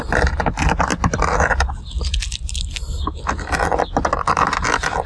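Scratching and scraping on the hard plastic cargo-area trim panel as the outline of a cut-out is scribed into it, in two spells of a couple of seconds each with small clicks throughout.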